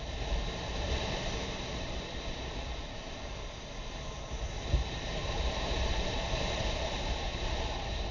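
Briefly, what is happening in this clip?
Riding motorcycle heard from a camera on the bike: engine running under heavy wind rush on the microphone.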